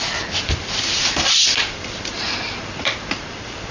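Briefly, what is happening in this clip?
Cardboard floor-puzzle pieces slid, rubbed and tapped against a wooden floor by hand, in irregular scrapes and light clicks.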